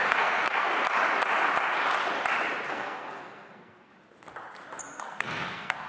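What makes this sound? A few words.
table tennis ball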